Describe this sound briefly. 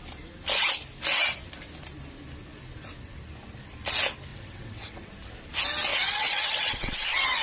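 Stock Kamolee 10 mm brushless cordless drill boring into steel with a 10 mm bit, running under load. The cutting noise comes in loud bursts.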